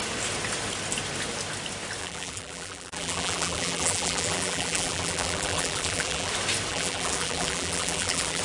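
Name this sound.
rain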